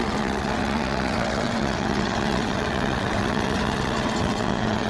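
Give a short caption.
John Deere W50 combine harvester running steadily as it cuts and threshes khapli (emmer) wheat: a constant low diesel engine hum under a broad machine noise that wavers slowly.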